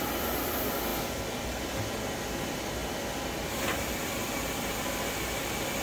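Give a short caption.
Citizen K16 CNC Swiss-type lathe running a part program, coolant spraying over the cutting zone: a steady wash of machine and coolant noise.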